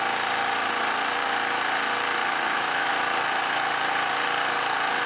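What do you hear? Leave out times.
Electric sewing machine running steadily while stitching a belt strip onto a sequined blouse back.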